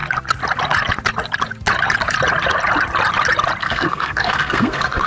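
Sea water sloshing and bubbling around a camera dipped below the surface, a dense crackle of bubbles that grows louder and steadier about one and a half seconds in as the camera goes fully under.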